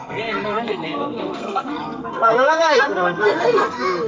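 Several people chatting at once with overlapping voices, quieter at first, with one voice growing louder a little over halfway through.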